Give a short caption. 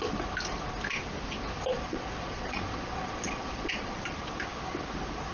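Water dripping and plinking into a tank as rubber squirt toys are dipped and lifted at the surface: about a dozen scattered drips, over a faint steady hum.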